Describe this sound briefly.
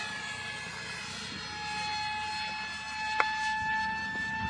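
Electric motor of a Funjet RC plane (HXT 2845 brushless, 2700 kv on a 4-cell pack, APC 5×5 prop) at full power.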